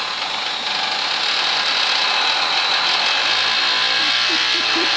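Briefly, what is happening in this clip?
A few faint knocks.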